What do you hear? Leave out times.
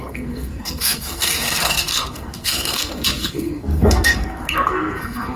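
Kitchen knife blade scraping along a slate pencil, shaving off its outer layer in a series of short scraping strokes.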